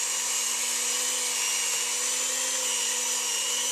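Electric mixer running at a steady speed, its motor giving an even, loud whine as it creams butter and sugar in the bowl.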